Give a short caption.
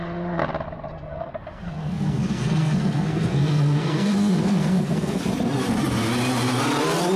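Škoda Fabia rally car driven hard at full race speed, its engine note climbing steeply through the gears and dropping back at each shift and lift, over several passes.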